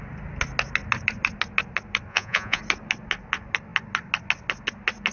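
A rapid, even series of short, sharp clicks, about six a second, starting about half a second in.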